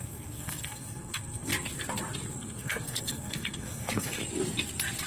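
Small fish and shrimp being shaken out of a trap net into a pot, landing and flapping: an irregular run of sharp ticks and taps.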